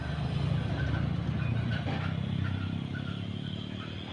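Traffic passing close on a steep uphill road: a heavy truck's diesel engine running under load as it climbs, with a car going by. A short horn toot sounds right at the start.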